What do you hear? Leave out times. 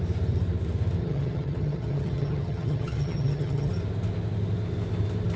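Tobu bus engine and road noise heard from inside the passenger cabin: a loud, steady low drone.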